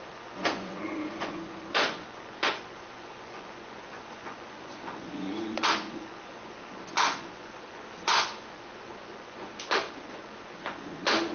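Border collie puppy making low grumbling growls in three short bouts, a rumbling sound likened to a motorcycle, with about eight sharp clicks in between.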